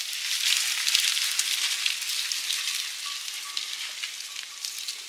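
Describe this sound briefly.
Sheep and goats moving and grazing through dry grass and brush.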